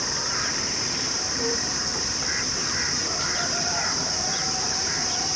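Steady high-pitched drone of insects, with a few faint short chirps over it.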